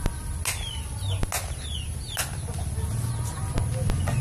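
A volleyball being struck again and again in a rally: sharp slaps of hands and forearms on the ball, about seven times, unevenly spaced. Faint short bird chirps sound in the background.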